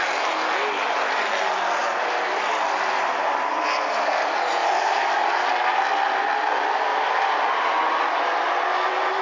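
Several super late model stock cars' V8 engines running around the track together, a steady, dense engine drone whose pitches drift up and down as the cars pass.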